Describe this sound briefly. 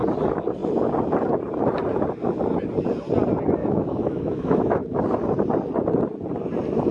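Wind buffeting the phone's microphone in a steady, loud rumble, with the voices of an outdoor crowd under it.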